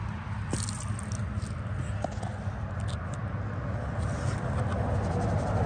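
Gravel and wet material scraping and rattling in a plastic gold pan, a few sharp scratches over a steady low rumble.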